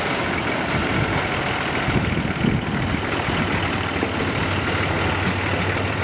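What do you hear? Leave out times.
Semi-truck diesel engine running steadily under load while slowly pulling a heavy trailer, with a couple of brief faint squeaks.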